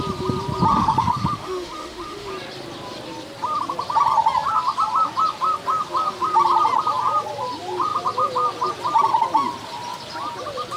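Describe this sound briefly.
Zebra dove cooing in quick runs of short, rolling notes, the runs pausing briefly and starting again.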